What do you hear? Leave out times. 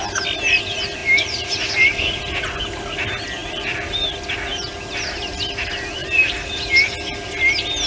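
Many birds chirping and calling over one another in a busy, overlapping chorus.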